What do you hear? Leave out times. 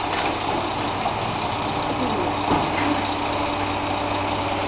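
Garbage truck's diesel engine running at idle: a steady low hum with fainter steady tones above it.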